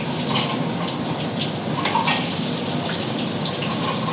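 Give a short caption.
Steady rushing hiss of a busy commercial kitchen where beef is cooking in a large plov kazan.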